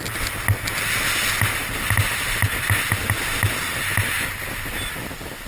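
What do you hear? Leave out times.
Skis scraping and swishing through chopped, crusty snow during a fast descent, with a steady hiss broken by many sharp, irregular knocks as the skis clatter over the bumps.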